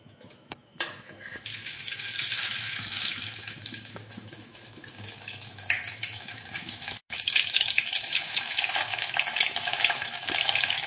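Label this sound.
frying oil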